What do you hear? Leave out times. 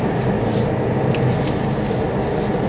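Low, steady cabin hum of a SsangYong Torres's 1.5-litre turbo petrol engine and tyres as the SUV rolls slowly, with a few faint light ticks.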